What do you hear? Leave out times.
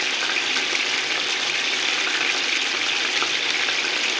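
Chicken wings sizzling in hot oil in a stainless steel pot, a steady hiss that starts abruptly.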